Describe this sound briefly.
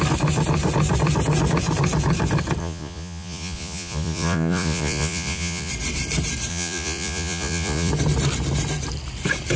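A hand brush scrubbing soil off a rough cast-aluminum anthill sculpture: a steady rasping rub, with several louder scrapes against the metal.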